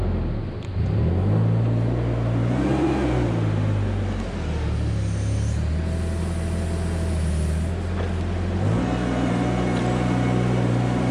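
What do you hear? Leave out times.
Engine of a small ride-on barn machine running as it drives along the barn alley. Its speed changes several times.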